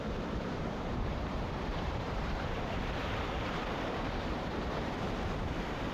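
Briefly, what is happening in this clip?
Surf breaking and washing up the beach, with wind buffeting the microphone in a heavy low rumble.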